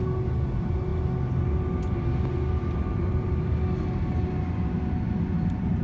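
Cabin sound of a Boeing 767-300 taxiing: the jet engines' steady whine at low power over a constant low rumble. The level stays even throughout.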